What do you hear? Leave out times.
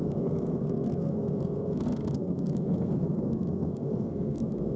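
Subaru rally car's flat-four engine running hard at speed on a gravel stage, heard from inside the cabin, with tyre roar and frequent sharp ticks and clatter of gravel thrown against the car.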